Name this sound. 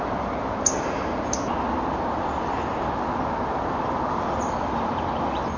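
bird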